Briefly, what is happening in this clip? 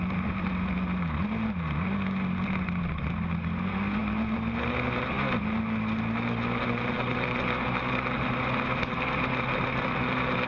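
Quad (ATV) engine running hard at steady high revs, its pitch dipping and rising with the throttle.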